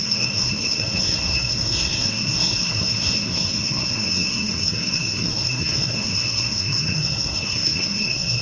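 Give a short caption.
Insects droning steadily in the trees, one unbroken high-pitched whine.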